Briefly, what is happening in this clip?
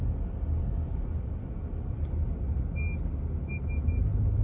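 Car driving, heard from inside the cabin: a steady low rumble of road and engine noise.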